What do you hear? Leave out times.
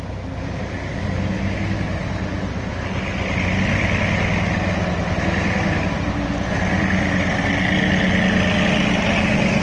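Heavy dump truck's diesel engine running steadily while the truck tips a load of soil.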